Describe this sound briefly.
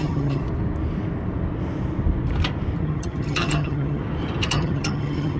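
Steady low mechanical drone.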